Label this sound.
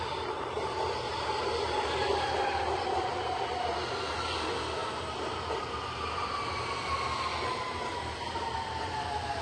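subway train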